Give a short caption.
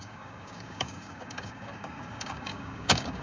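Clip-on plastic dash trim panel being pressed into place by hand: light plastic clicks and rubbing.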